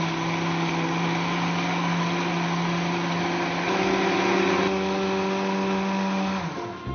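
Countertop electric blender running at speed, churning rolled oats and water: a steady motor hum over a whooshing wash. The hum steps up in pitch about four seconds in, and the motor stops shortly before the end.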